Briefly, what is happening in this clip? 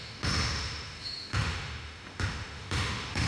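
A basketball being dribbled on a court floor, about six bounces at an uneven pace. Short high squeaks of sneakers on the floor come in between.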